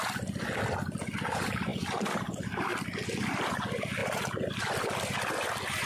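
Footsteps wading through shallow, muddy water, sloshing and splashing at about two strides a second.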